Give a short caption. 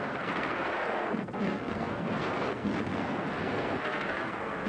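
Battle noise: steady rifle and machine-gun fire mixed with shell explosions, with several whistles falling in pitch through it.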